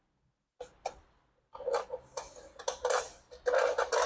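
Light metallic clicks and scraping of a hand tool working the fasteners of a BMW E30's front valance and its mounting tin. A couple of single clicks come about a second in, then more frequent clicking and scraping that gets louder toward the end.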